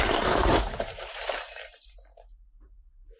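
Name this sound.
breaking glass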